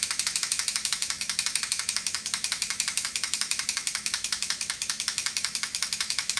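Handheld noisemaker making a rapid, even rattle of sharp clicks, about ten a second, used as a sound trigger to get a sound-sensitive horse used to noise.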